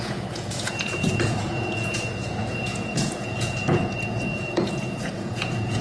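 Spoon stirring kimchi with chili flakes and sauce in a glass bowl: faint wet squishing with scattered sharp taps of the spoon against the glass. A low steady hum comes in near the end.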